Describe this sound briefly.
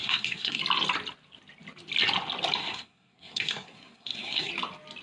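Water from a tap splashing into a sink as something is washed by hand, in irregular splashes broken by two brief silences.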